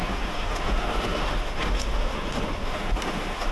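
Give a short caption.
Lifted Nissan R50 Pathfinder crawling over a rocky trail: the engine runs with a steady low rumble while tyres grind over rocks and the body and suspension knock and rattle throughout.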